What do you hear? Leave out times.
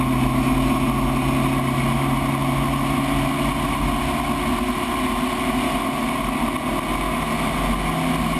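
Spec Racer Ford race car engine running hard under load.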